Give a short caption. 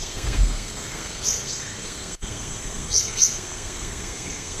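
Forest ambience: a steady high insect drone.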